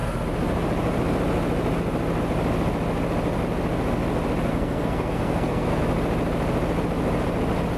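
American Standard Heritage 13 heat pump outdoor unit running in cooling: the condenser fan blows air in a steady whoosh over a constant low hum from the compressor and fan motor. The fan motor is drawing right at its rated 0.9 amps, but it seems to be operating okay.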